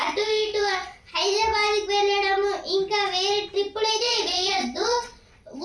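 A boy singing in a high, clear voice, holding long steady notes, with a short break about a second in and another just before the end.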